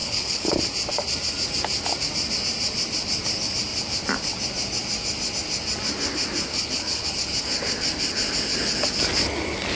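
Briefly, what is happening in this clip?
Summer insects singing in a field.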